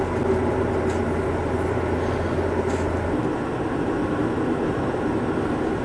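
Steady road and engine noise from a moving car. Its low hum stops about three seconds in, leaving a steady rushing noise.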